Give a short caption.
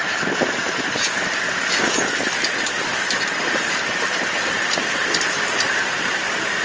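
Open safari vehicle driving over rough grassland: steady engine and road noise with frequent small knocks and rattles throughout.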